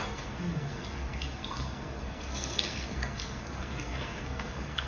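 Metal spoons lightly clinking and scraping in ceramic soup bowls and soup being sipped from a spoon, as scattered soft ticks over a low steady hum.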